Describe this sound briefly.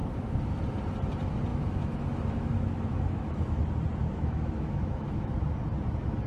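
Cab-interior sound of a 2003 Dodge Ram 3500's 5.9-litre Cummins inline-six turbo diesel running while the truck drives, a steady low drone under tyre and road noise.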